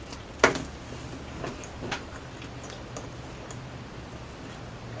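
Biting into a Subway steak and cheese footlong sandwich and chewing it close to the microphone: one sharp crunch under half a second in, then small wet clicks of chewing, and a few more near the end.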